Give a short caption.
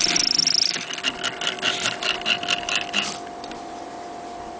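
Antique Frister & Rossmann hand-crank sewing machine being turned by hand.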